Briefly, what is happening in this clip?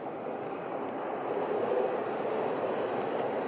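Distant jet airliner, an Air Do flight at about 8,000 ft, passing overhead.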